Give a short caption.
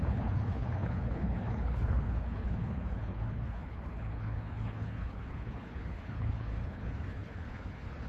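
Diesel locomotive hauling a train away into the distance.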